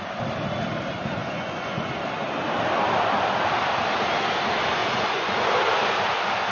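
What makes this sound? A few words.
stadium crowd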